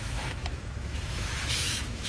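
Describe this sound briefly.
Sandpaper rubbing against burl wood spinning on a wood lathe, a hissing scratch in repeated strokes that breaks off briefly a few times.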